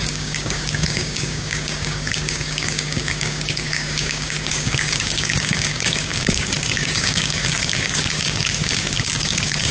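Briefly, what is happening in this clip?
A choir imitating rain with their hands: a dense pattering of many small clicks and rubs that grows steadily louder, like a shower building up.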